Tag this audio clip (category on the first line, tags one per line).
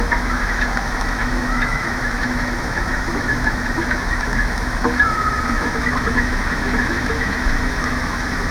Soundscapes > Nature
artistic-intervention
Dendrophone
data-to-sound
nature
raspberry-pi
natural-soundscape
weather-data
phenological-recording
sound-installation
soundscape
alice-holt-forest
field-recording
modified-soundscape